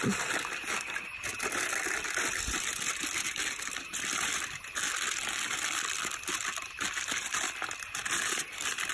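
Aluminium foil crinkling and rustling as it is handled and folded around food to make a cooking packet.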